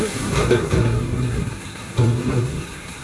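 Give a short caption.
Diesel engine of a SHACMAN 6x4 dump truck running while its tipper body is raised.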